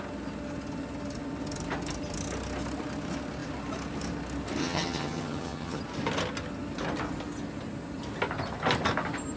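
JCB 3DX backhoe loader's diesel engine running steadily under hydraulic load as the backhoe digs and dumps soil. Scattered clanks and scrapes of the bucket and soil cut through it, the loudest near the end.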